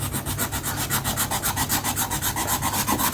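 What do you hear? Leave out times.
Coloured pencil shading on paper: faint, quick back-and-forth scratchy strokes.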